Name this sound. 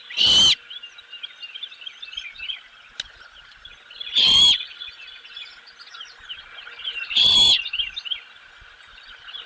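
owlet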